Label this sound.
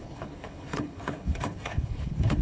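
flagpole parts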